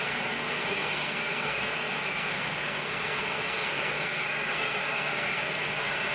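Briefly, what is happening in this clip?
Boeing 737-800's CFM56-7B turbofan engines running at taxi power as the jet rolls slowly toward the listener: a loud, steady jet rush with a high whine.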